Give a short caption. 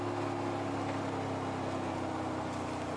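Mercedes-AMG G63's twin-turbo V8, heard from inside the cabin, pulling hard with its pitch climbing in steps through upshifts.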